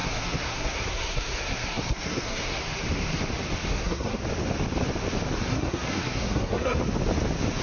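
Loud, steady rumbling noise on the microphone, with faint voices in the background and a brief call about six and a half seconds in.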